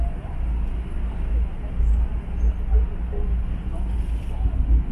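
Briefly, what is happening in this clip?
A large container ship passing close by.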